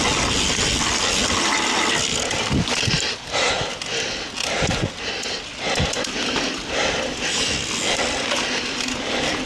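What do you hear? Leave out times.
Mountain bike ridden fast over dirt singletrack strewn with dry leaves: tyres rolling and crunching.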